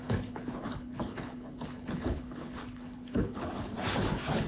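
Cardboard box and white foam packing being handled as a laptop is pulled out: scattered light taps and creaks, a sharp knock about three and a half seconds in, then a brief scraping rustle of cardboard and foam.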